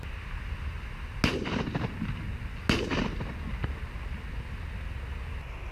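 Two shotgun shots about a second and a half apart, each a sharp crack with a short echoing tail, over a steady outdoor hiss.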